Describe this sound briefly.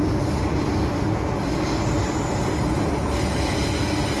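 MTR M-Train metro car running at speed, heard from inside the car: a steady, loud rumble of wheels on rail.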